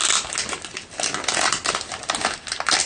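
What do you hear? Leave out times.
Trading-card booster pack wrapper crinkling and tearing as it is opened and pulled apart by hand, in dense irregular crackles.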